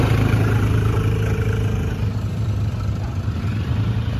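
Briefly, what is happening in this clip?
300cc ATV (quad bike) engines running, idling and revving, the pitch rising and falling.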